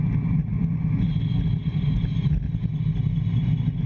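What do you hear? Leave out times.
Steady low wind rush buffeting a GoPro's microphone on a road bike's front mount, from riding at race speed in a pack.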